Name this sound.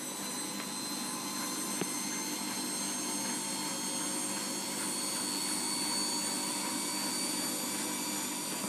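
washing machine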